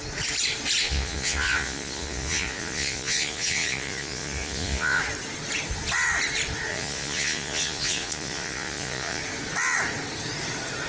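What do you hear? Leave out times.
Crows cawing now and then, a dozen or so short separate calls spread through the scene.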